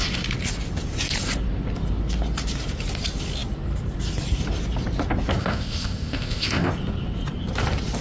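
Soft rustling and clicking of photocards and paper being handled. There is one sharper click about a second in, and more frequent paper rustling in the last few seconds as a sheet of paper is picked up.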